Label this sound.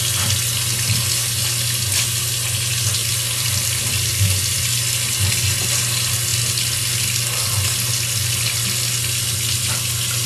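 water tap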